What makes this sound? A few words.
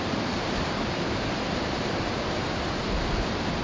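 ocean waves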